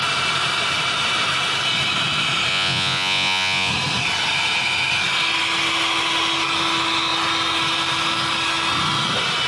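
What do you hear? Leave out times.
Electric heat gun blowing steadily, its fan running with a fixed whine, aimed at the frost-choked evaporator coil of a freezer to melt the ice.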